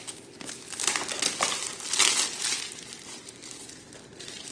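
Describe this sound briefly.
Packaging crinkling and tearing by hand, on and off, as a product box is unpacked.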